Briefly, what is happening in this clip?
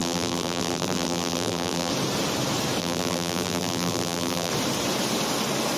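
Cobblestones sliding and pouring steadily out through the discharge opening in a barge's hold, stone tumbling on stone in one continuous, unbroken rush.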